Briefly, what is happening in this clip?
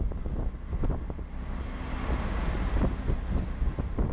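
Auto-rickshaw (tuk-tuk) engine running while under way, heard from inside the open cab with road and wind noise and passing traffic. The engine note drops away briefly a couple of times.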